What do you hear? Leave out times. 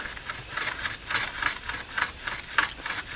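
A steel nail stirring and scraping JB Weld two-part epoxy on a plywood board, mixing resin and hardener together.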